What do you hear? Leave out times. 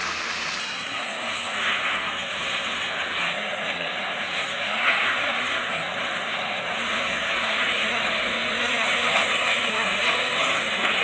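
Sikorsky S-92A helicopter running on the ground with its rotors turning: a loud, steady rush of its twin turboshaft engines and rotor blades.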